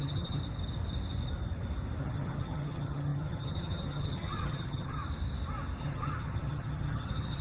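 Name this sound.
insects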